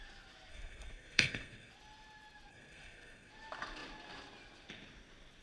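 Bowling alley noise: one sharp, loud crack of an impact about a second in, then a few fainter knocks, with faint voices in the background.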